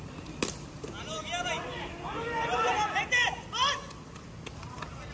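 A single sharp knock about half a second in, then several people calling out loudly for a couple of seconds, over a steady low hum.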